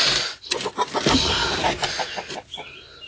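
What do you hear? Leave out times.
Domestic chickens clucking, mixed with a few sharp knocks and rattles from handling.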